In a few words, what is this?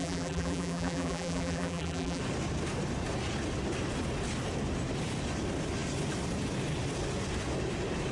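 freight train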